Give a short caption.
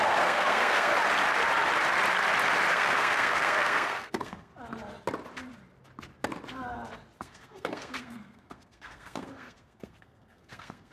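Tennis rallies on clay: racket strikes of the ball, several paired with a player's grunt. Two stretches of crowd cheering and applause stand out as the loudest parts.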